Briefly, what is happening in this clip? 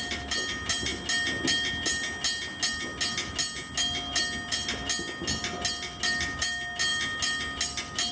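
Railroad crossing bells ringing together in fast, steady repeated strikes.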